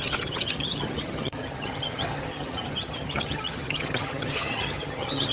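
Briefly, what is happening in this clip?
Small birds chirping intermittently in the background, many short high chirps over a steady rural ambient hum, with a few faint clicks.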